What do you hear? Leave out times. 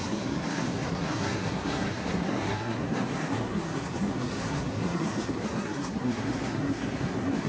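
Freight cars of a CN manifest train rolling past close by: a steady rumble of steel wheels on rail.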